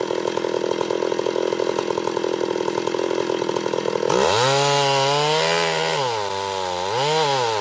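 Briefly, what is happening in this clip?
Two-stroke chainsaw cutting into a pine trunk.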